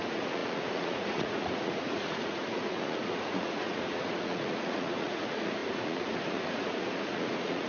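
Small rocky cascade pouring into a river pool: a steady rush of falling and flowing water that cuts off suddenly near the end.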